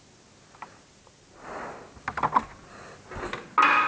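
A steel ring spanner, nut and washer clicking and clinking as they are handled and fitted onto a scooter's shock-absorber top-plate bolt. A few light clicks come first, then a quick run of clinks, and near the end a louder metal clink that rings briefly.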